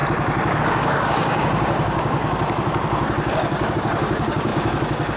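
Motorcycle engine idling steadily with an even, rapid pulse, with a brief rustle about a second in.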